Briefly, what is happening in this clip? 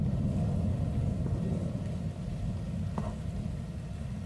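Low, rumbling noise drone opening a black metal track.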